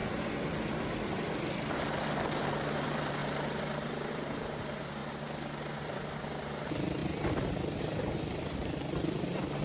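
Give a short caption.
UH-60 Black Hawk military helicopters flying low overhead: loud, steady rotor and turbine noise, with the rotor downwash buffeting the phone microphone. The sound shifts abruptly several times where separate recordings are joined.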